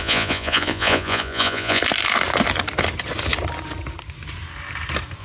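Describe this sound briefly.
Foil wrapper of a Panini Select basketball card pack being torn open and crinkled in the hands.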